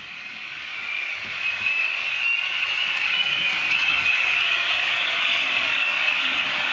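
Model trains running on the layout: a steady high whir from the small locomotive motors with a rattle of wheels on the track, getting louder from about half a second in.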